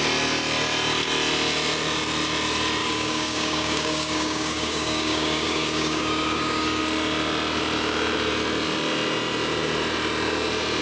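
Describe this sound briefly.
Bharat Agritech sawdust making machine running under load, its electric motor driving the cutters that grind wood into sawdust.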